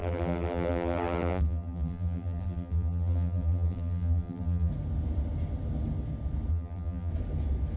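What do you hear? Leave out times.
Electric passenger train running, heard from inside the carriage.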